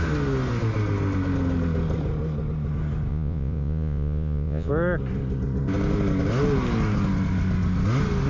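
Polaris 850 two-stroke snowmobile engine under way, heard close from the rider's seat. Its pitch rises and falls with the throttle several times, with one quick, sharp rev about halfway through.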